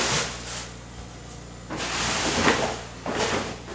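Plastic grocery bags rustling as they are handled, in a few noisy bursts with a short lull about a second in.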